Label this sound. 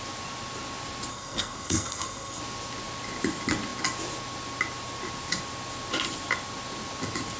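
hand tool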